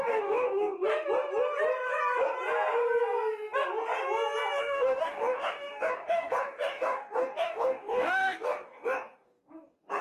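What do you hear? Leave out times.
A husky howling in long, wavering notes, with more than one voice howling together at different pitches.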